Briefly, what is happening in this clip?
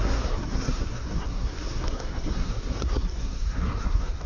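Mountain bike riding down a dirt forest trail: tyres running over the ground and the bike's parts rattling over bumps.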